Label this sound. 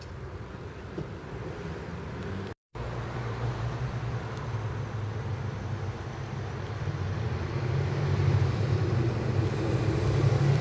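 ambient noise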